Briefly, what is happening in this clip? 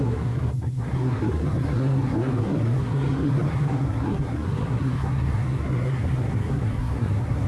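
Engines of tracked Scimitar and Scorpion armoured reconnaissance vehicles running steadily at idle, a continuous low rumble.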